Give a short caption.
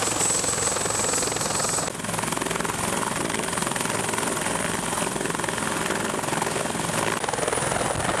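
Bell CH-146 Griffon helicopters running on the ground: a steady high turbine whine over the rapid beat of the main rotor.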